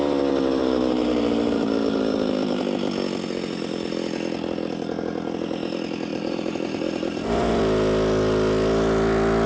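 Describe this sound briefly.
Alpine Magnum portable stump grinder's small petrol engine running hard as its trenching wheel cuts a narrow trench through turf.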